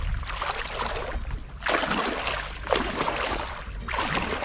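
Water swishing in regular strokes, about one a second, over a steady wind rumble on the microphone.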